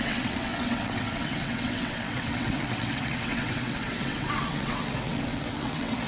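Belarus 825 tractor's diesel engine running steadily under load as it pulls a loaded cassava trailer away along a dirt track, with faint repeated high chirps behind it.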